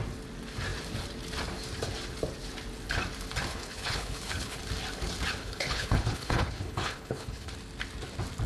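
Freshly added chopped red chilies sizzling in hot oil in a wok, a spatula stirring and scraping against the pan in quick, irregular strokes.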